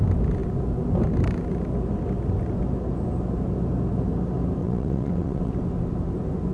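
Car cabin noise while driving in city traffic: a steady low rumble of engine and tyres heard from inside the moving car.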